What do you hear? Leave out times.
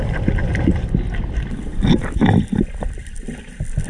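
Muffled underwater rumble picked up by an action camera in its housing during a freedive, with a string of short, low knocks at irregular intervals.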